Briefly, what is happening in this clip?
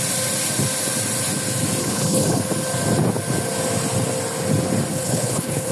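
Fishing vessel's machinery running steadily: a loud, even hiss with a faint steady hum.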